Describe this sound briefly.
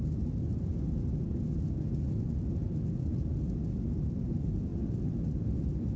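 Steady low rumble inside the cabin of an Airbus A320 rolling along the runway: engine noise and the running of the wheels.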